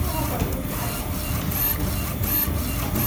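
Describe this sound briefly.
Focus UV flatbed inkjet printer printing.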